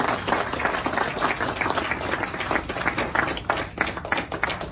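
A roomful of people applauding: dense hand clapping that thins into fewer, separate claps near the end.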